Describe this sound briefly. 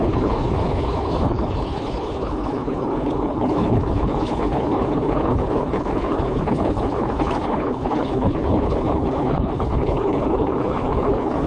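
Fat bike rolling on a dirt trail: a steady drone from the wide tyres, with wind noise on the microphone.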